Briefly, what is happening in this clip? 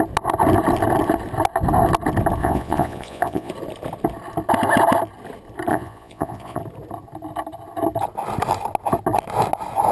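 Rustling and handling noise from a rifle-mounted camera as an airsoft sniper rifle is carried and shifted through dry leaf litter and brush, with scattered clicks and knocks. It stops and starts.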